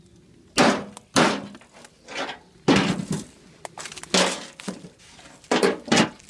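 Hammer blows on rusty metal, a string of sharp strikes at uneven intervals, breaking up a spark plug's ceramic insulator into small pieces to throw at a window.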